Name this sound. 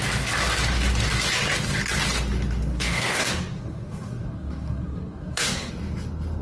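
handling noise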